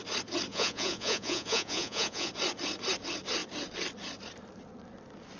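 Improvised bushcraft bow saw cutting through a wooden post with fast, even rasping strokes, about four a second. The sawing stops a little after four seconds in as the cut goes through.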